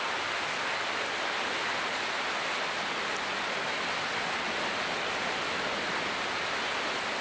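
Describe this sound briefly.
Shallow stream water flowing fast over a stony bed, a steady rushing hiss with little low rumble.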